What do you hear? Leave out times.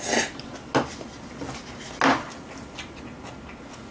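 Close-up eating sounds: slurping of Chapagetti black bean instant noodles, two longer slurps from the paper cup.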